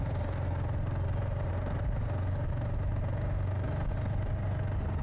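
Motorcycle engine running steadily while riding at low street speed, heard from a camera on the bike, with a loud, deep, even rumble and a faint steady hum.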